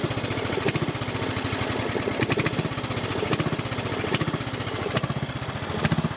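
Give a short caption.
1980 Montgomery Ward lawn tractor's 10 hp Briggs & Stratton single-cylinder engine running steadily, with a rapid, even beat of firing pulses.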